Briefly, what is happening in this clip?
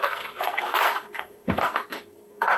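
Hands handling and setting down small objects.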